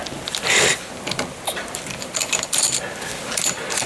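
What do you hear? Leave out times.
Irregular light metallic clinks and clicks as steel bearing-puller legs are fitted around the carrier bearing of a differential carrier by hand.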